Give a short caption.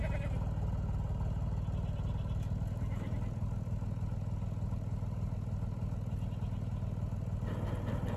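Farm tractor engine idling steadily.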